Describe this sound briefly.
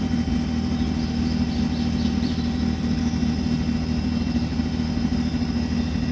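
Hakone Tozan Railway electric train standing at the platform with its equipment running: a steady low hum with several thin electrical whines over it.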